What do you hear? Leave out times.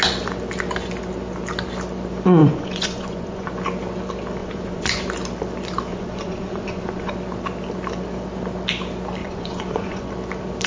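Close-up chewing and mouth sounds of someone eating soft food, with scattered small clicks.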